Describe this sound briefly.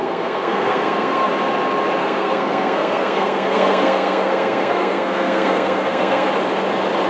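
A bus travelling at highway speed, heard from inside the cabin: a steady, loud mix of engine, tyre and wind noise, with a faint steady whine.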